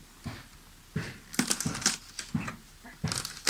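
Knife chopping green and red chili peppers on a wooden board: a string of short knocks of the blade striking the wood, about ten at uneven spacing.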